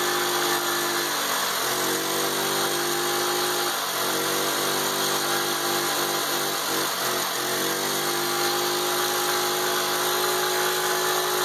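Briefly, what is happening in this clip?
Small 50cc youth ATV engine held at high revs during a stationary burnout, its chained-down rear tires spinning on a wet, lubed surface. The engine pitch sags slowly.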